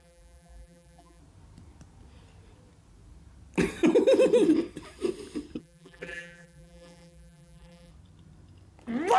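A man and a woman burst into loud laughter about eight and a half seconds in. Before that there is only quiet room tone, broken about three and a half seconds in by one short loud burst of sound and a few fainter ones.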